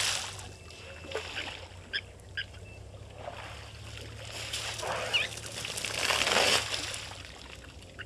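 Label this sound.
elephant splashing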